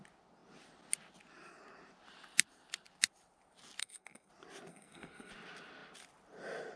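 A few sharp clicks over faint rustling, with a short louder rush near the end.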